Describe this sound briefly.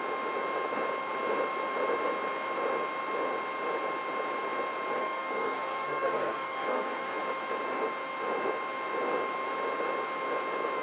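DYS Fire 2206 brushless motor and propeller of an FPV flying wing in flight, heard from the onboard camera: a steady high whine over rushing wind noise, the pitch shifting slightly a couple of times with throttle.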